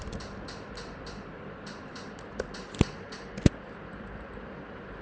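Computer keyboard keys clicking in a run of quick taps, with three sharper, louder key strikes around the three-second mark. After that only a low steady hiss remains.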